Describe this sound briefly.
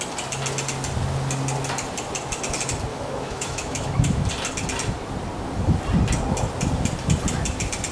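A ratchet clicking rapidly and steadily as the tilt-up tower of a homemade wind turbine is raised, with a few dull knocks along the way.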